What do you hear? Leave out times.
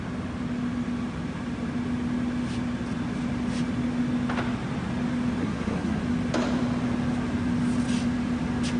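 OMP Prealpine NS-300 gap-bed lathe running with a steady mechanical hum from its drive and headstock gearbox, with a few sharp clicks.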